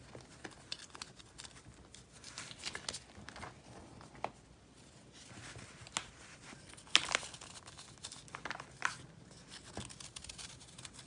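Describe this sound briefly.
Chunks and shaved flakes of crunchy pressed powder being crumbled and snapped between the fingers: soft crackling and crunching with sharper snaps now and then.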